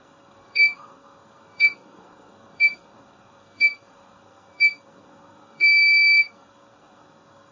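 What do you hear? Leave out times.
Wireless GSM home alarm control panel beeping as it is armed.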